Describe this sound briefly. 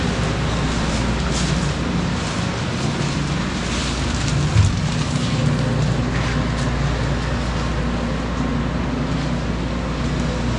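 Steady low hum and fan noise from a walk-in meat cooler's refrigeration unit.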